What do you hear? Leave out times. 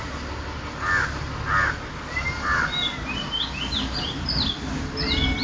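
Birds calling in the background: series of three to five short harsh calls in a row.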